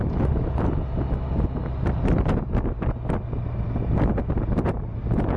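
Heavy wind buffeting on the microphone of a moving Honda VFR1200F motorcycle in irregular gusts, over the steady drone of its V4 engine.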